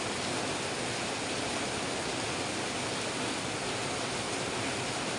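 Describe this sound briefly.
Heavy rain pouring down, a dense, even hiss of falling water with no change in strength.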